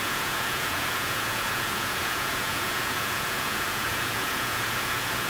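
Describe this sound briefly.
Steady faint hiss of room tone and recording noise, with a faint low hum underneath; no distinct sounds stand out.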